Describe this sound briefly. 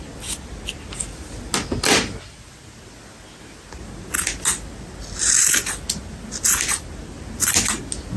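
Scissors snipping through thick cotton macrame yarn in a series of short, sharp cuts.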